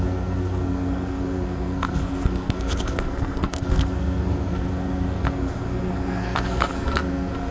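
Scattered light clicks and knocks from hands handling a hard motorcycle saddlebag and its mounting bolts, in a cluster about two to four seconds in and another about seven seconds in, over a steady low hum.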